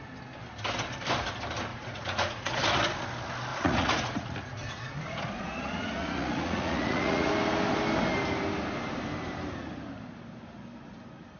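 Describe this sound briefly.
Automated side-loader garbage trucks at work: a truck engine runs under sharp metallic knocks and clanks.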